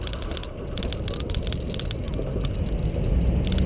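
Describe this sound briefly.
Nissan GU Patrol's TB45 4.5-litre straight-six petrol engine pulling the vehicle along a dirt road, with tyre and wind rumble.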